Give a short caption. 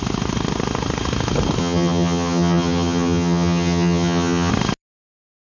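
Tandem-rotor helicopter hovering.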